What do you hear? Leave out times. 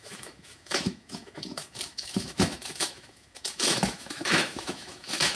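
Plastic packing wrap and bags rustling and crinkling in irregular bursts, with short clicks, as press parts are unpacked by hand.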